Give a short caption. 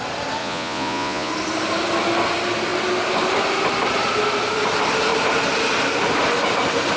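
Hanshin 5001-series 'Jet Car' electric train pulling away, its traction motors whining and rising steadily in pitch as it accelerates. After a break, another electric train rolls over the station points, its wheels clattering in quick, uneven knocks over the rail joints and switches.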